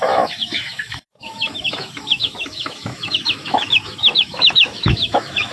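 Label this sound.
chicks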